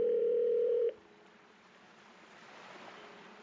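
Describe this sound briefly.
Telephone ringback tone.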